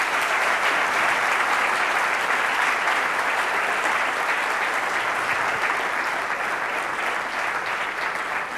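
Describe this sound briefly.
Audience applauding.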